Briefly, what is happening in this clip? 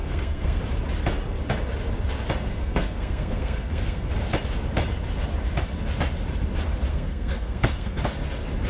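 Open gondola wagons of a freight train rolling past close by: a steady heavy rumble with frequent wheel clacks over the rail joints.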